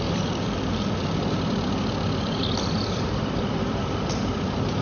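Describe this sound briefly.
Steady low background rumble and hum of room noise.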